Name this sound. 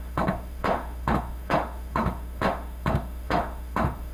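hand tapping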